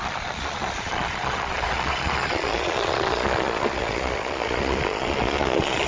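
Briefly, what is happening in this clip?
Road traffic going by, with wind rumbling on the microphone.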